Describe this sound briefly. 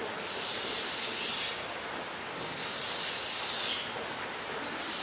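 Scarlet ibis chicks begging at the nest.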